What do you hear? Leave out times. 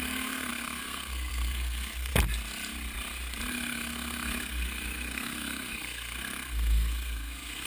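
Dirt bike engine running at low speed on a rough climb, its pitch rising and falling with the throttle, with a steady low rumble from the bike shaking over the ground.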